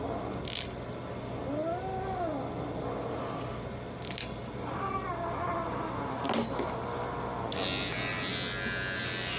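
A cat meowing twice, each call rising and falling, while nail clippers snip its claws with three sharp clicks, the last the loudest. Near the end a small electric nail trimmer starts a steady high buzz.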